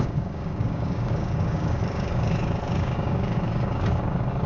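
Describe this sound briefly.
Wildfire wooden roller coaster heard from the front seat: a steady low rumble with a droning mechanical hum and a few sharp knocks.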